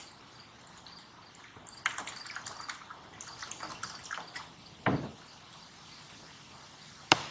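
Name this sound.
pouring liquid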